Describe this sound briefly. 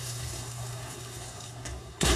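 Metal tongs clicking, knocking and scraping on a metal baking sheet as roasted spaghetti squash halves are turned over in an open oven.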